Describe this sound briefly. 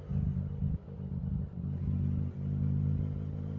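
Yamaha MT-09 motorcycle engine and exhaust heard from the rider's seat, running under changing throttle in traffic with several brief drop-offs.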